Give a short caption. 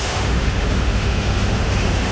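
Pickup truck driving through floodwater: a steady rushing hiss of water spraying off the tyres and body over the low drone of the engine and road.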